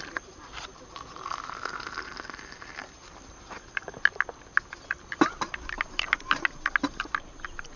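Hot water pouring from a kettle into a glass mug of instant coffee for about three seconds. Then a wooden spoon stirs the coffee, with a quick run of clicks and taps against the glass.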